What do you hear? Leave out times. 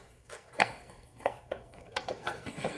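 A string of irregular light metallic clicks and knocks as the drum brake backing plate with its shoes is worked into the rear wheel hub of a Kawasaki KD175.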